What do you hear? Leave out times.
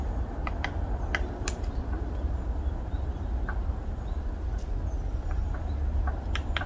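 Woodpecker pecking at a tree: single sharp wooden taps at uneven intervals, some in short clusters, rather than a fast drumming roll.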